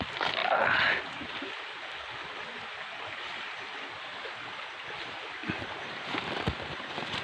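Hands rustling through leaf litter and snapping stems while picking wild mushrooms from the forest floor, loudest in a brief rustle about half a second in, with a few light clicks later, over a steady hiss.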